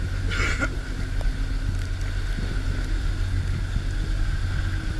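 Boat engine running steadily at low speed: a constant low hum with a steady higher whine above it, and a brief scratchy noise about half a second in.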